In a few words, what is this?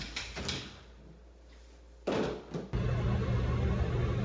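fall impact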